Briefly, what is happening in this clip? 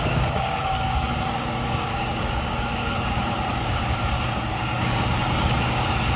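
Diesel engine of a 2006 International 4400 truck running steadily to drive the hydraulics of an Altec digger derrick while its boom is worked.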